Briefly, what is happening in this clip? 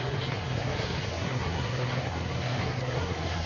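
Steady low rumble and wind on the microphone aboard a small boat on the water.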